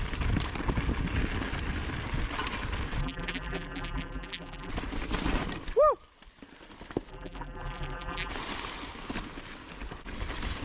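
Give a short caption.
Mountain bike ridden fast along a dirt trail: constant wind rush on the microphone with tyres on dirt and the bike rattling over rough ground.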